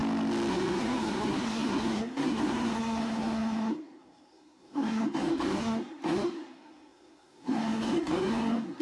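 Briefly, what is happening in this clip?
Steam whistles blown one after another on a steam-fed stand. First comes a higher chime whistle in short and long blasts, its notes bending in pitch for a moment as the valve is feathered.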